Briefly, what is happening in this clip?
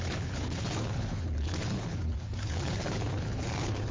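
First start of a freshly built Ford flathead V8 with twin carburettors.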